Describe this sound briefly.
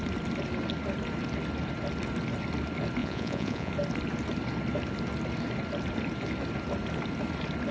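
GE dishwasher running through its cycle: water spraying and sloshing inside the tub, with a faint steady whine.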